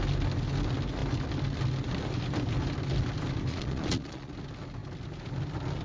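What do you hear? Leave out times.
Rain falling on a car, heard from inside the cabin while driving, over the low rumble of the engine and tyres on the wet road.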